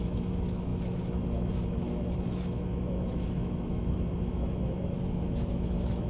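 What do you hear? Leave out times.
Cabin noise inside a 700 series Shinkansen pulling out of the station.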